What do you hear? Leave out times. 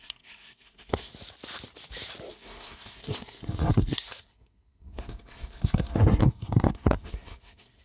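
A puppy scuffling and digging in snow with a stick in its mouth: crunching snow and scraping clicks.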